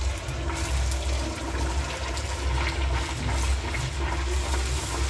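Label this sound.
deep frying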